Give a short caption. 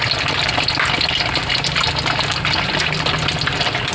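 Eggs frying in hot oil in a wok: a steady crackling sizzle with many small sharp pops.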